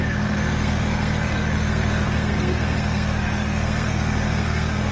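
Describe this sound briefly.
Perkins diesel engine of a 40 kVA generator set running steadily at constant speed: an even hum with a faint whine above it, heard with the soundproof canopy's door open.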